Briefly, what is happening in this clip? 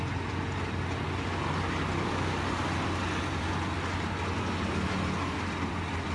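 Kubota combine harvester's diesel engine running with a steady low hum as the tracked machine is driven down loading ramps off a truck.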